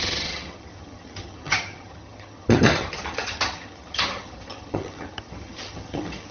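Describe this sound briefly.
Doors being handled.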